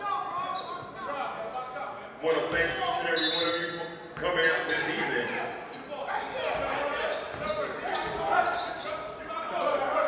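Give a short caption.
Indoor basketball game: a ball bouncing on the gym floor.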